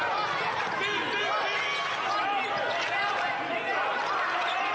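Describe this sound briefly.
Basketball arena ambience: many voices chattering indistinctly, with a basketball bouncing on the court.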